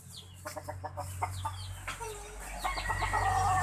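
Chickens clucking while they are fed, with short calls at first and longer drawn-out calls in the last second, over a low steady hum.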